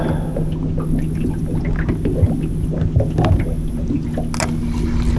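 Electric trolling motor humming steadily, its pitch stepping up about four seconds in as it holds the boat on spot lock, with light scattered ticks and one sharp click near the end.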